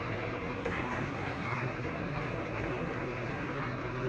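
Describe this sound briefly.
Fire truck engine running steadily close by, a low even hum that does not change.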